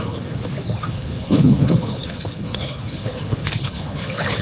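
Small birds chirping in many short, falling notes over a steady high insect hum, with a brief low splash in the water about one and a half seconds in.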